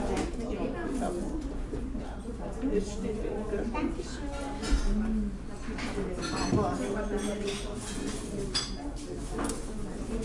Alt-Urfahr, Linz, Österreich - konditorei jindrak
konditorei jindrak, Hauptort. 35, 4040 linz
Linz, Austria, 18 January 2015, 17:17